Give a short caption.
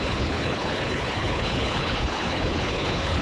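Jet aircraft engines at an airport: first a Boeing 767 freighter taxiing.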